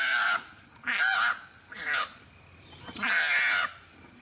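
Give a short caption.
Koala calls.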